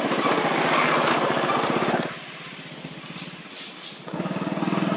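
Vehicle engine running with a fast, even pulse, cutting off abruptly about two seconds in; a steady engine hum starts again about a second before the end.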